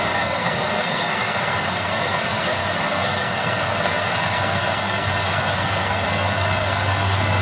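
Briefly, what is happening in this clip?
Handheld propane blow torch burning with a steady hiss as its flame melts hardened PLA off a 3D printer's hot end.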